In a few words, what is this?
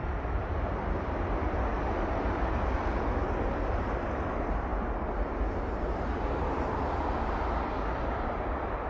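jet engine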